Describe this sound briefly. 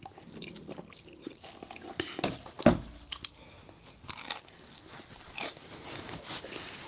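Close-up chewing and crunching of fried chicken and fries, a run of short irregular clicks and crunches.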